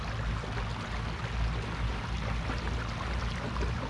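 Floodwater running steadily across a flooded rice field: a constant rushing hiss flecked with fine crackle, over a steady low rumble.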